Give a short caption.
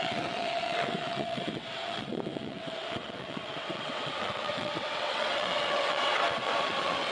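A passenger train approaching and running past close by.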